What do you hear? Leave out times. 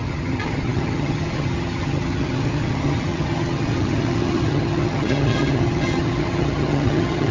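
Intercity bus engine running with a steady low rumble.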